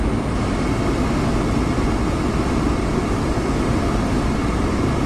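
Steady low rumble of tropical-storm wind buffeting a parked car, heard from inside the cabin.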